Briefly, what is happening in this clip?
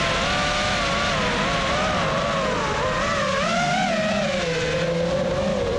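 FPV quadcopter's motors and propellers whining, the pitch wavering up and down continuously with the throttle, over a low rumble of wind on the drone's camera.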